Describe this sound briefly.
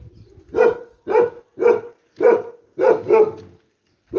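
A dog barking repeatedly.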